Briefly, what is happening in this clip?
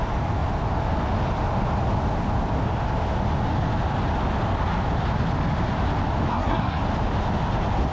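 Steady road and engine noise of a vehicle on the move.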